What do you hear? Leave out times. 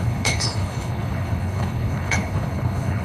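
A metal spoon clinking against ceramic bowls as flour is spooned and tapped out into a mixing bowl.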